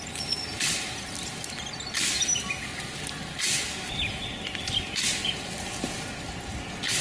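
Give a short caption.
Dry gorse and broom stems snapping.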